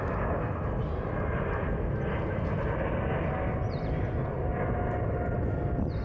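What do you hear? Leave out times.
An aircraft passing overhead.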